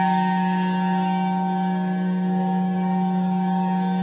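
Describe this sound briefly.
Federal Signal Thunderbolt 1003 rotating outdoor warning siren sounding a steady tone at a constant pitch.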